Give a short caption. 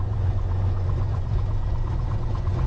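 Cessna 182's six-cylinder piston engine and propeller running steadily at low taxi power, a low, even drone heard from inside the cabin.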